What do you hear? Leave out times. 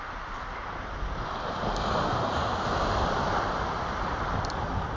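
Surf washing on a shingle beach with wind on the microphone.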